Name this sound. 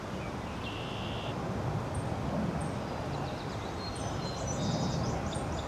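bird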